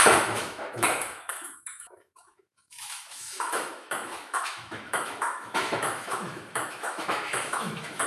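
Table tennis rally: the celluloid-type ball clicking off rubber paddles and the tabletop in quick alternation, with a break of about a second a third of the way in before the rally clicks resume.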